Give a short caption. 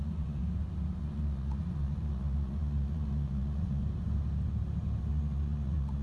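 Steady low rumble of road and engine noise heard inside a coach cruising along a motorway.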